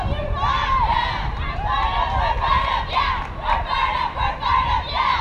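A team huddle cheer: a group of high-pitched young voices chanting and shouting together in unison, ending just before the huddle breaks.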